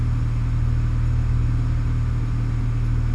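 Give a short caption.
Light aircraft's piston engine and propeller droning steadily at cruise power, heard inside the cabin in flight, with a deep, unchanging hum.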